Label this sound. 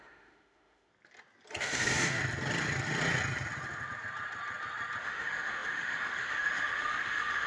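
motorcycle engine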